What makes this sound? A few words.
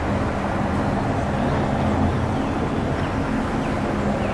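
ambient noise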